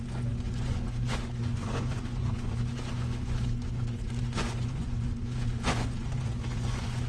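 Foil-jacketed insulated flex duct crinkling and crackling as it is cut and handled, with a handful of sharp crackles spread through, over a steady low hum.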